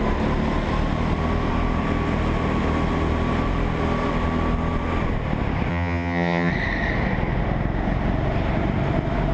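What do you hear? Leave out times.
Go-kart engine running hard, recorded on board the kart, its pitch rising and falling as the throttle opens and closes through the corners.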